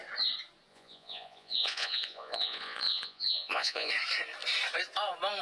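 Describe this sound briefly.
A man's voice and laughter close to the microphone.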